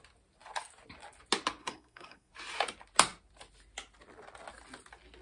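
Hard plastic clicks and knocks as the battery pack of a cordless stick vacuum is handled and slotted into the vacuum's main body, the loudest knock a little past the middle.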